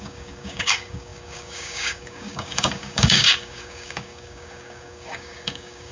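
Crafting tools and fabric being handled on a cutting mat: a few light clicks and knocks, then a louder clatter and rustle about two and a half seconds in as the plastic ruler is shifted and the printed cotton fabric sheet is lifted and turned.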